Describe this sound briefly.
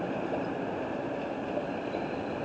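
Steady outdoor city background noise, with a few faint clicks.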